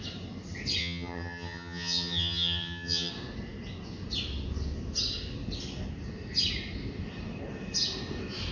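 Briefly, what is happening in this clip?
Birds chirping.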